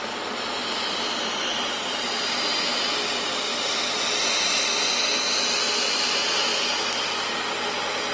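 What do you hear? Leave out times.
Steady hiss and hum of TIG welding as a steel pipe elbow is welded onto an exhaust flange, the arc held without a break.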